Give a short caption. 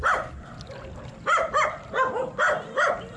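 A dog barking again and again in short runs of barks.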